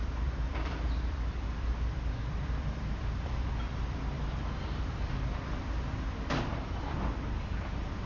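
City street traffic: a steady low rumble of passing vehicles, with three brief louder noises, about half a second in, about two-thirds through and just before the end.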